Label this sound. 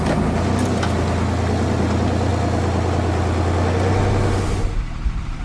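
truck engine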